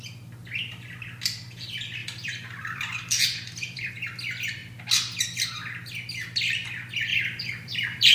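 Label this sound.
budgerigar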